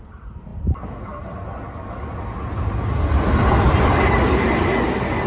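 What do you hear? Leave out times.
Sanyo Electric Railway 5000 series electric train passing close by on the station track without stopping.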